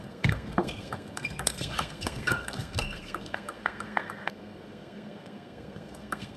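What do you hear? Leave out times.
Table tennis ball clicking back and forth off the bats and the table in two fast rallies, with a short pause between them. A few short high squeaks come among the hits.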